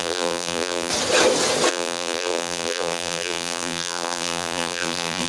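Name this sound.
spatula stirring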